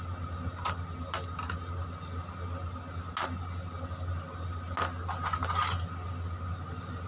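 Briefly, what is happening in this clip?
Scattered sharp clicks and taps of a screwdriver and wires against a plastic switch-and-socket plate as its terminal screws are tightened.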